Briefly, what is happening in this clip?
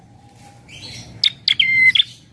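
Caged prenjak calling: sharp notes that drop in pitch, given in quick groups of two or three with short pauses between groups.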